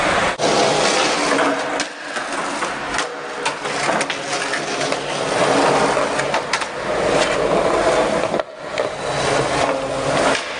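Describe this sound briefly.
Skateboard wheels rolling over a concrete floor, a steady grinding rumble broken by many sharp clacks and clicks.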